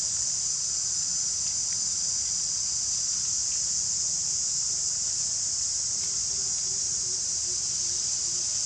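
Steady, high-pitched insect chorus, an unbroken drone with a low rumble underneath.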